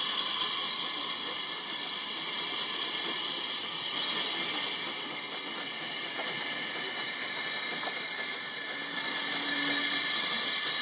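Peckett saddle-tank steam locomotive working towards the listener with two carriages in tow: a steady hiss of steam and running noise.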